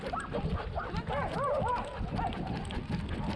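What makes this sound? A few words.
dog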